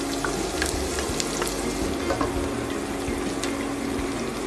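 Freshly added chopped onions sizzling in hot oil in a nonstick pot, stirred with a wooden spatula that scrapes and taps lightly on the pan now and then. A faint steady hum sits underneath.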